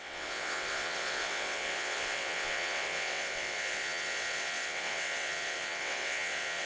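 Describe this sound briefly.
Hand-held electric drill boring a hole through a metal mounting plate on an outboard motor's bracket.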